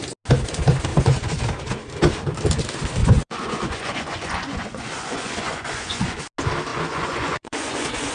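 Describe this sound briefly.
A scrub sponge rubbing back and forth on a hard surface, a steady scratchy scrubbing broken by short cuts.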